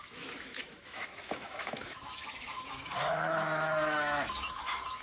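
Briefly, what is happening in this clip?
A flock of sheep bleating.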